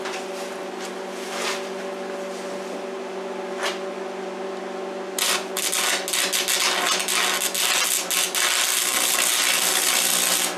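Stick (arc) welding a steel pipe post to a steel plate: the electrode's arc crackles loudly from about five and a half seconds in until shortly before the end, over a steady hum. Scattered ticks come before the arc runs.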